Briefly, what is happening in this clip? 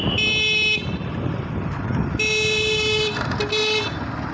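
Vehicle horn honking in six short toots.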